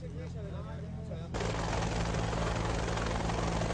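Helicopter flying close by: a steady low drone of engine and rotor, with a much louder rush of rotor noise coming in suddenly about one and a half seconds in.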